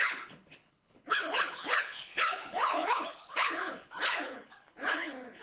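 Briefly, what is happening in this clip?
Plush laughing dog toy barking and laughing in rapid runs of short calls.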